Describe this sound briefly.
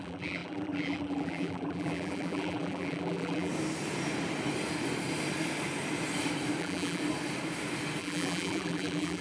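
Double-deck electric suburban train passing on the tracks.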